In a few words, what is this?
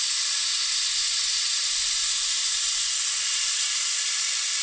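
hiss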